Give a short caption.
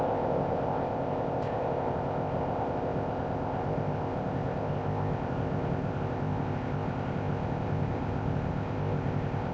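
Steady running noise inside a JR Hokkaido 789 series limited express motor car at an even speed: a dense, unbroken rumble of wheels on rail with a few faint steady tones above it, closed in by a tunnel.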